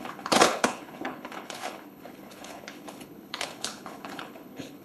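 Plastic packaging crinkling and crackling in the hands as a small bag of parts is handled and opened, in irregular sharp crackles, the loudest about half a second in.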